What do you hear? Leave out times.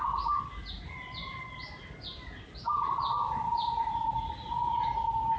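Perkutut (zebra dove) cooing in phrases.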